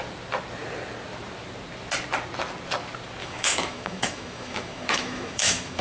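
Scattered clicks and taps of small toys and their packaging being handled, a few seconds apart, with two louder clicks in the second half.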